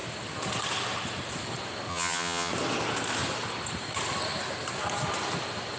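Badminton rally: rackets striking a shuttlecock back and forth, several sharp hits roughly a second apart over a steady hall background.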